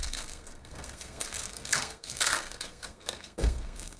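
Foil wrapper of a baseball trading-card pack being torn open and crinkled in the hands: a run of crackling rustles, loudest about two to two and a half seconds in.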